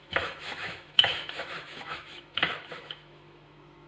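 Wooden rolling pin rolled over bajra dough on a plastic sheet, the plastic rustling and scraping, with three strong strokes. It stops about three seconds in, and a short click follows near the end.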